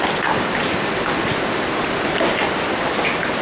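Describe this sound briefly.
Scattered short, sharp clicks and snaps from hand-feeding a dog treats.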